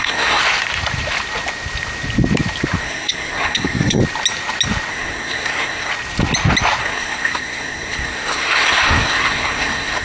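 Mud and water sloshing and splashing in short bursts as a baby elephant struggles to climb out of a waterhole. In the middle comes a quick run of five sharp ticks, and a faint steady high tone runs throughout.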